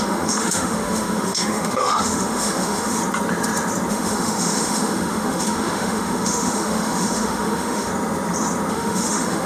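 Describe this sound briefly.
Light metallic clicks and ticks of a T-handle hex key turning 4 mm Allen bolts out of a diesel heater's aluminium body, over a steady background hiss and hum.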